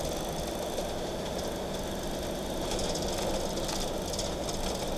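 Camping-car engine and road noise heard from inside the cab while driving, steady throughout.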